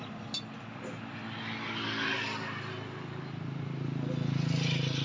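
A motor vehicle's engine passing by: it grows steadily louder to a peak about five seconds in, then begins to fade. A single sharp click comes about half a second in.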